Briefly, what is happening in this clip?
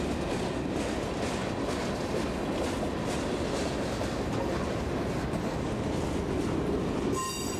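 Freight cars of a mixed freight train rolling past close by: a steady, loud noise of steel wheels on the rails.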